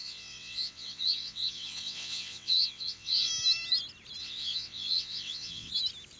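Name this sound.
kitten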